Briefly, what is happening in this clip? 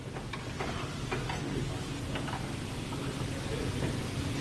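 Steel pry bar jabbed repeatedly into the inlet of a catalytic converter clamped in a vise, breaking up the ceramic core inside.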